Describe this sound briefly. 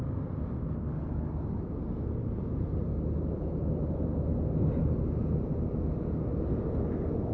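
Steady low rumbling of wind buffeting the camera microphone.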